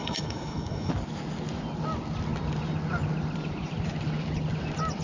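A cast with a baitcasting reel: one sharp, loud click about a third of a second in, then a quiet retrieve with two faint short calls in the background.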